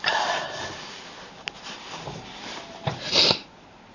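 A woman sniffing and breathing unsteadily while tearful: a breath near the start, a tiny click, and a sharp sniff about three seconds in.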